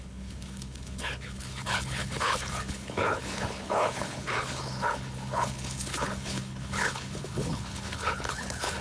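American Staffordshire terrier panting close to the microphone, short breaths about two a second.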